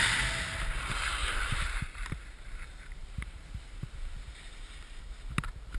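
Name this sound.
wind noise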